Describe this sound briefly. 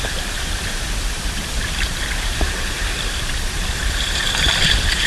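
Water rushing and splashing along a slowly moving small boat, with a steady low rumble of wind on the microphone.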